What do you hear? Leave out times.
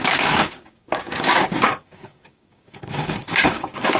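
Stiff clear plastic blister-pack tray crackling and crinkling in irregular bursts as it is handled and the toys are pulled out of it.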